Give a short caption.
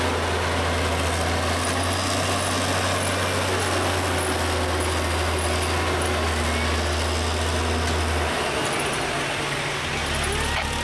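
Heavy diesel engine of a mobile crane running steadily while its hook is hoisted.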